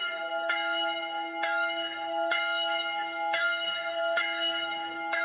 One bell is ringing by itself.
bells, cathedral, church, dong, ringing